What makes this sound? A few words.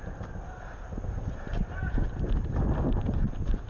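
paintball marker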